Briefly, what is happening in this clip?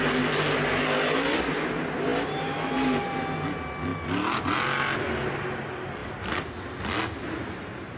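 Grave Digger monster truck's supercharged V8 running hard and revving, rising and falling in pitch as it attacks the ramps, with a few loud bangs and surges spread through.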